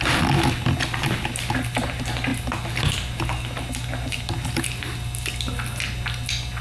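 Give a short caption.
A piglet eating dry Lucky Charms cereal off a hard floor: a run of small, irregular crunches and clicks as it chews.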